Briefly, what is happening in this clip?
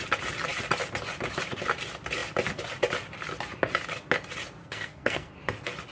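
Wooden spoon beating butter and sugar dough in a mixing bowl, a quick, irregular run of scrapes and knocks against the bowl as it is creamed until fluffy.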